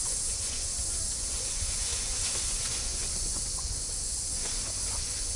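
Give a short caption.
Steady high-pitched drone of summer insects over a low rumble.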